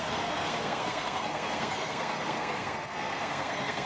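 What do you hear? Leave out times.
Electric limited express train passing close by, its wheels clattering over the rail joints. The noise builds to a peak as the cars go past.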